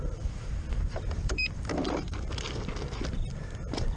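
Boots crunching over loose river gravel and dry grass, with clothing rustle, in uneven steps. A sharp click about one and a half seconds in carries a brief high beep.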